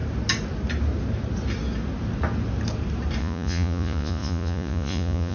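Seafood grilling at a tabletop BBQ grill: irregular sharp crackles and pops over a steady low hum.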